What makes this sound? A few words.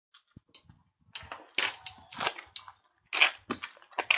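footsteps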